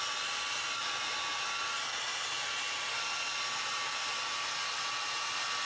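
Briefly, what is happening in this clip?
Hand-held hair dryer blowing steadily, a rushing air noise with a thin whine from its motor.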